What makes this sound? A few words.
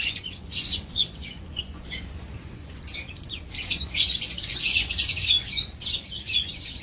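lovebird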